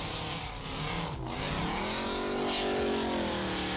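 A pickup truck's engine revving hard under load as the truck pushes through deep snow. The pitch climbs about one and a half seconds in, then holds at high revs.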